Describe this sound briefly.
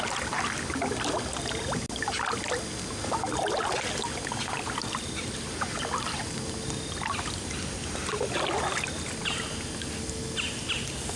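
Kayak paddle strokes in calm river water.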